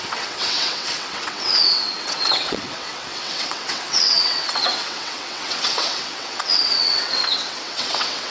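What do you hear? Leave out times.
A bird calling over and over.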